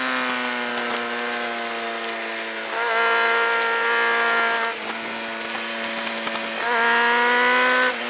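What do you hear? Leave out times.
Motorcycle engine driven hard on track.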